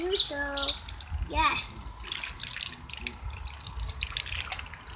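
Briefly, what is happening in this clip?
Water splashing and dripping in an inflatable paddling pool, with a child's wordless voice calling out a few times.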